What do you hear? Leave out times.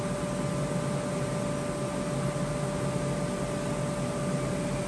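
Studer 31 CNC cylindrical grinder running through a program, its grinding wheel spindle giving a steady whine over a constant hiss and low hum.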